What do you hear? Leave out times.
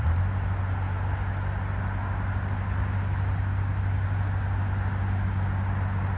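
Narrowboat engine running steadily at low revs as the boat moves along the canal.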